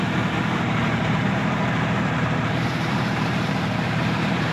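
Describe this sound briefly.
Diesel engine of a Sonalika DI-50 RX tractor running steadily as the tractor drives through a flooded, muddy rice paddy, heard close from the driver's seat.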